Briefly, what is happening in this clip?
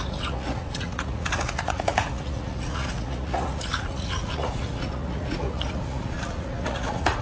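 Crunching of a packed block of white freezer frost being bitten and chewed, with many small crackles and snaps over a steady low hum.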